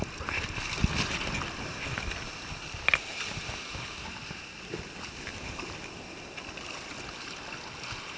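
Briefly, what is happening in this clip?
Shallow surf washing and splashing around a large stingray as it is handled in the wash.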